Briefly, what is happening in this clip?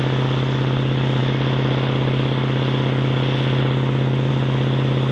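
Big articulated farm tractor's diesel engine running at steady revs.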